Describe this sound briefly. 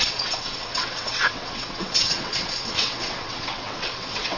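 Two dogs searching a room for hidden treats: a steady patter of small ticks and jingles as they move about and sniff, with an occasional short whimper.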